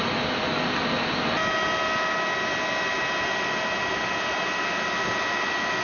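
A parked Dassault Falcon 900EX business jet's turbine running with a steady rush of noise. About one and a half seconds in, a high, steady whine of several tones rises above the rush.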